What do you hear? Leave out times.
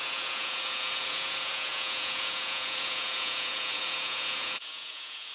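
Angle grinder with a flap disc grinding the steel head of an old hammer: a steady motor whine over the rough hiss of abrasive on metal.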